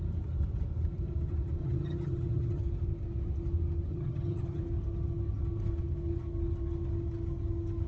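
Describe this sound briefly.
Inside the cabin of a Boeing 777-200 rolling out after landing: a loud, steady low rumble of the wheels on the runway and the engines, with faint whining tones that slowly fall in pitch as the engines spool down.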